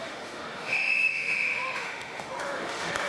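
Gym crowd of spectators talking and calling out at a wrestling match. A single steady high whistle blast, lasting about a second, starts about half a second in and is the loudest sound.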